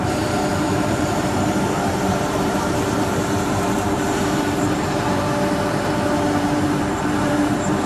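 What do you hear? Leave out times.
1325 CNC router with a 5.5 kW water-cooled spindle, cutting cabinet parts out of board as the head travels along its cut path. A loud, steady machine noise with a humming tone that fades in and out.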